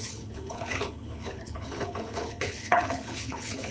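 Metal spoon scraping and clinking against a stainless steel pot as spice powder is stirred into sugar syrup, with a sharper clink about three seconds in.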